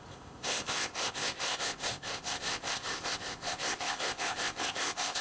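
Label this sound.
hand saw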